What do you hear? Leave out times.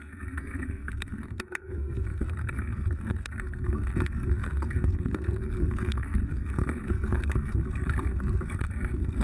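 Wind buffeting a GoPro camera's microphone while a mountain bike rolls fast down a rough dirt single track, with a steady low rumble and frequent small rattles and knocks from the bike over the ground.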